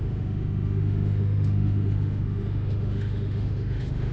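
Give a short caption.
A steady low machine hum, like an engine or motor running nearby, with a few faint scattered ticks over it.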